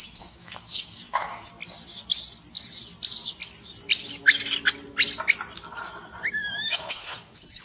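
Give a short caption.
Infant macaque squealing.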